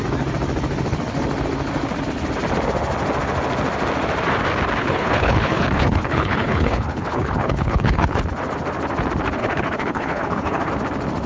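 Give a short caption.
Robinson R44 helicopter heard from inside the cabin: its six-cylinder Lycoming piston engine and main rotor run at take-off power as it lifts off and flies low.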